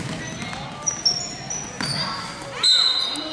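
Youth basketball game on a hardwood gym floor: the ball bouncing, sneakers squeaking in short high chirps, and players and spectators shouting, all echoing in the hall.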